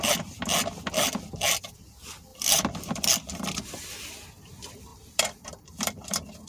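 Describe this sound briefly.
Socket ratchet clicking in long runs of rapid strokes, broken by short pauses, as it loosens the 10 mm bolts that hold an accelerator pedal to its bracket.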